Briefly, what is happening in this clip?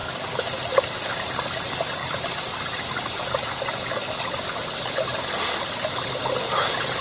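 Shallow woodland stream trickling gently and steadily over rocks.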